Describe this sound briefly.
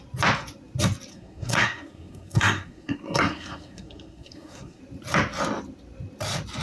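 Kitchen knife chopping a cucumber into chunks on a cutting board.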